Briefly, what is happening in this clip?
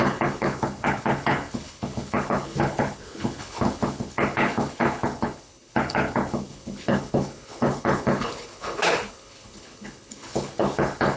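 Metal forks docking a sheet of raw puff pastry.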